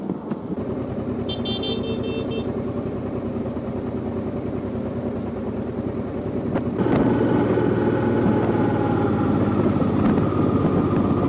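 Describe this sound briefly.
Motorcycle engine running at a standstill.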